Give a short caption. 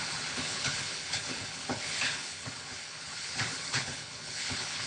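Cabbage stir-fry sizzling in a hot non-stick wok.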